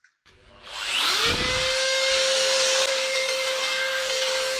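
Electric plunge router switched on: its motor whines up in pitch over about a second, then runs at a steady high speed.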